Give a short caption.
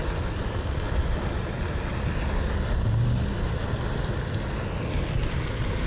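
Wind buffeting the microphone, a steady rumbling hiss, with the faint whir of a spinning reel being cranked during the retrieve.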